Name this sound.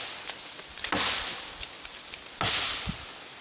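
axe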